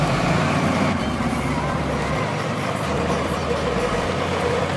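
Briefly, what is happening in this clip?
Tractor engine running steadily while a front loader handles large square straw bales, with scattered knocks and thumps through the first part. Later the running sound turns steadier and a little louder.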